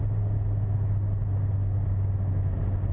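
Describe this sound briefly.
Turbocharged 2.2-litre Ecotec four-cylinder of a 2005 Chevrolet Cobalt with a ZZP S256 turbo kit, heard from inside the cabin while driving.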